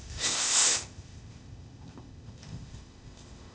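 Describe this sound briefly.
Windows being opened.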